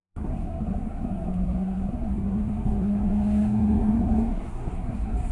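Car engine and road rumble heard from inside the cabin while driving; the engine note climbs slowly as the car gathers speed, then drops away about four and a half seconds in as it eases off.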